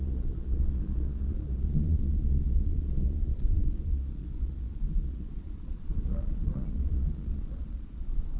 Chapel Fields, Helperthorpe, Malton, UK - moving away thunderstorm ...
moving away thunderstorm ... xlr SASS on tripod to Zoom F6 ... dogs ... ducks ... voices in the background ...
26 June 2020